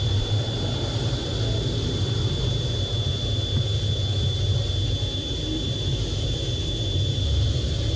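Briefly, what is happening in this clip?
F/A-18's twin jet engines running steadily, heard from inside the closed cockpit: an even low rumble with a steady high-pitched whine over it.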